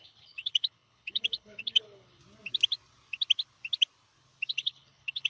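Goldfinch mule (goldfinch hybrid) chirping: quick groups of three or four high chirps, repeated about every two-thirds of a second.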